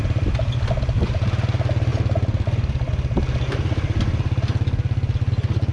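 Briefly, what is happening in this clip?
A small engine running steadily, with a fast, even low pulse.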